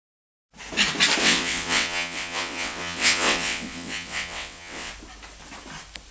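Small dog panting rapidly, starting about a second in and easing off near the end.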